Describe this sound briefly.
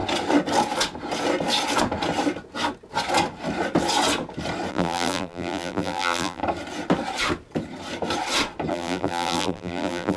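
Rough scraping strokes of a two-handled hand tool worked across an oak board, shaping the wood.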